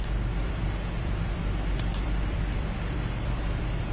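Computer mouse clicks: a quick double click just after the start and another about two seconds in, each a pair of sharp ticks, over a low steady hum.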